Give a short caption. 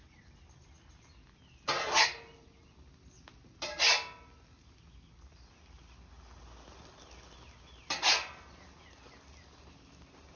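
Metal spatula scraping and clacking on a steel griddle top.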